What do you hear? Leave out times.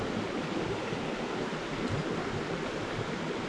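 Steady rush of a small brook's water flowing over stones.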